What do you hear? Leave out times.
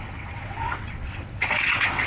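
Hand siphon pump being worked, pushing ATF+4 fluid from the bottle through its hose into a Jeep JL manual transmission.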